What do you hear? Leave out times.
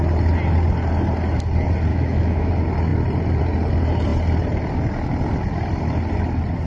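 Cessna 182T's six-cylinder piston engine and propeller running steadily at low power while taxiing, a loud drone with a deep hum.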